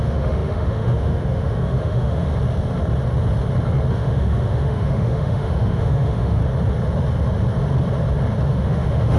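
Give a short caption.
John Deere 9500 combine running while it harvests standing corn: a loud, steady machine rumble.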